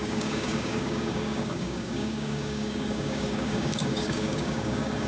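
Steady low background hum, with a few faint clicks of jewellery pliers working thin wire about four seconds in.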